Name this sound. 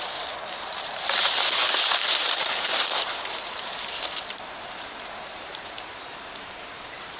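hunting dog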